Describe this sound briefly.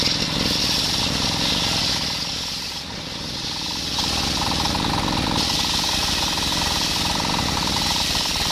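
Large circular saw blade, belt-driven by a stationary engine, ripping a coconut palm log lengthwise, with the engine running steadily under the cut.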